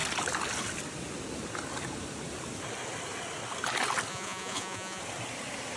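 Shallow stream water running steadily, with splashes at the start and again about four seconds in from a rainbow trout thrashing in the shallows.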